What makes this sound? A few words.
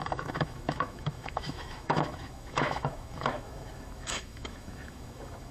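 handling noise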